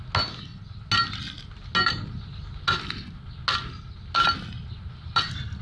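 A steel hoe chopping into stony ground, seven strikes a little under a second apart, each with a short metallic clink as the blade hits stones in the soil.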